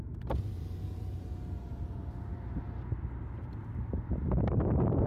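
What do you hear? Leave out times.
Car driving with steady engine and road rumble.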